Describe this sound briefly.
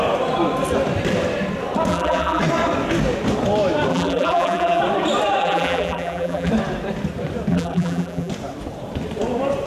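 Futsal ball being kicked and bouncing on a hard sports-hall floor.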